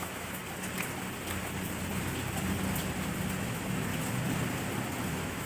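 Steady hiss of heavy rain, growing a little louder about one and a half seconds in, with a few faint clicks of eating.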